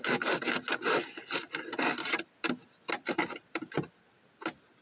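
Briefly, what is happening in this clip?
Plastic-and-cardboard action-figure packaging being worked open by hand.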